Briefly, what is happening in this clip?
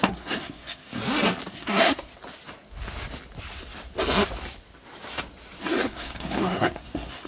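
Zipper of a soft tackle bag being pulled open around its lid, with rustling of the bag's fabric and irregular light knocks as it is handled on a table.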